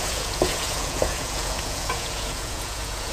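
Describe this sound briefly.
Chicken pieces and chopped onion frying in oil over high heat with a steady sizzle.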